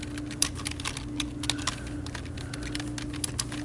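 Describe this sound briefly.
Fast one-handed typing on a Logitech computer keyboard: a quick, irregular run of key clicks.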